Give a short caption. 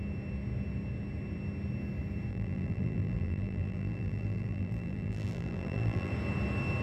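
Heavy tropical downpour heard as a steady, low rumbling roar mixed with road traffic.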